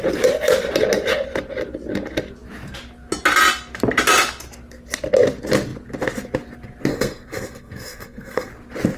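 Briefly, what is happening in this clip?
Glass jars of small rhinestones handled and set down on a wooden table, clinking, with the stones rattling inside, in several separate clatters.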